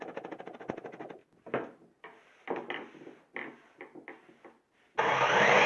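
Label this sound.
power saw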